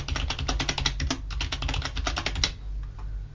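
Typing on a computer keyboard: a quick run of keystrokes as a password is entered and then repeated, stopping about two and a half seconds in.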